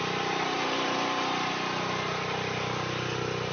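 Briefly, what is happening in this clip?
Gasoline engine of a van-mounted DuroMax XP12000 generator running steadily.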